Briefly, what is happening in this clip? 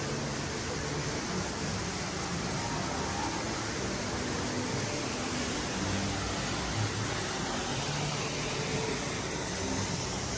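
Steady rushing background noise, even and unbroken, with faint snatches of low tones beneath it.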